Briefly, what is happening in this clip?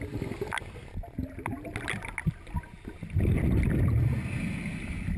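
Scuba diver breathing through a regulator underwater.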